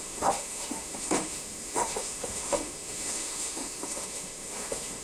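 Bottom of a steel tumbler mashing boiled potato with carrots and beans in a kadai: irregular soft knocks and squishes as it presses against the pan, the loudest just under one and a half seconds in.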